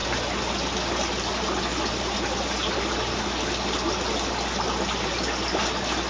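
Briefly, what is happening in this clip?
Steady trickle of running water from the fish room's aquarium filters, over a low steady hum.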